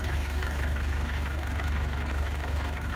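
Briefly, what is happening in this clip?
An older counterbalance forklift's combustion engine idling steadily in neutral just after being started, running normally. It has a deep, even hum with a fine regular pulse.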